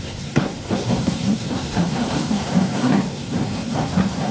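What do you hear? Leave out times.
Shrimp and garlic sizzling in hot olive oil in a frying pan, with a steady hiss. A wooden spatula scrapes and knocks against the pan at irregular moments as they are stirred.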